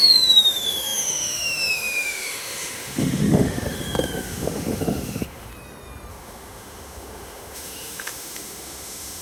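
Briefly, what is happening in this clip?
Radio-controlled F-16 model jet's engine giving a high whine that sinks slowly.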